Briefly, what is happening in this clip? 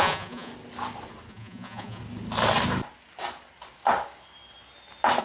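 Kitchen knife slicing through crisp pechay (bok choy) stalks onto a plastic cutting board.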